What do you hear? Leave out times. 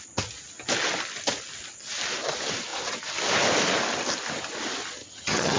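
Leafy branches and brush being pulled up, handled and tossed onto dry leaf litter: loud rustling of leaves with repeated sharp snapping cracks.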